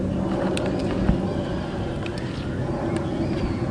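A silicone spatula stirring chicken legs through thin batter in a steel bowl, giving a few faint wet clicks and taps over a steady low rumble.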